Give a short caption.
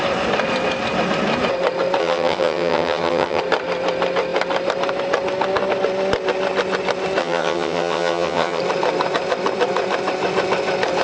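Small electric drive motors of a 1/16-scale RC jaw crusher running with a steady whine, over a fast, continuous rattle of stones on its vibrating feeder grate.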